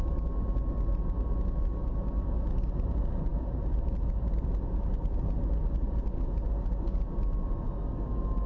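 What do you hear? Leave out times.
Steady engine and tyre rumble of a car driving at road speed, heard from inside the cabin.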